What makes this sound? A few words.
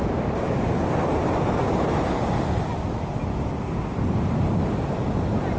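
sea waves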